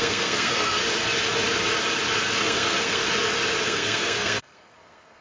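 Steady mechanical running noise, an even hiss with a low hum like an engine or machine idling, that cuts off suddenly about four and a half seconds in.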